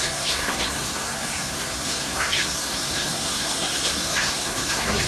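Steady faint hiss of background noise, with a few faint soft ticks.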